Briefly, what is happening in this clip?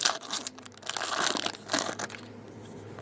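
Foil trading-card pack being torn open and its wrapper crinkled.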